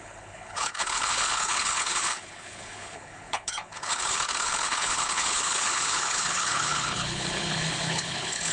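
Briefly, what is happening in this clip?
Wood lathe motor running, with a hand-held turning tool cutting into a spinning wooden hammer handle.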